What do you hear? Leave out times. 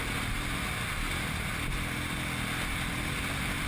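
Dirt bike engine revving hard on a steep hill climb, its pitch rising and falling again and again.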